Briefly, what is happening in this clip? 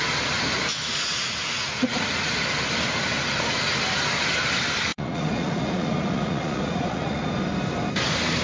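Steady, loud hissing rush of a burning outdoor kitchen being hosed down with a fire hose.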